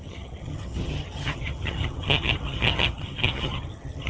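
Fabric being handled on a cutting table: irregular soft rustles and light taps, several a second, starting about a second in.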